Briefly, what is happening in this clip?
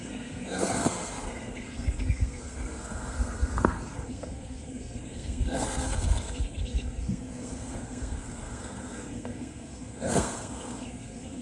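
A sleeping baby elephant breathing.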